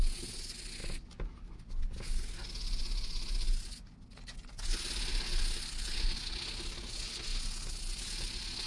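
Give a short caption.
Hand-scrubbing of a metal air-motor end plate with a rag.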